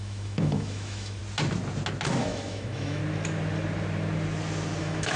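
A 1000-watt domestic microwave oven: a few knocks as the bowl goes in and the door is shut with a clunk, then the oven runs with a steady hum, ended by another clunk near the end.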